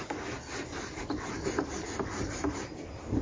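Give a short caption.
Wooden stirrer stirring a hot drink in a paper cup: faint scraping and light tapping against the cup's sides.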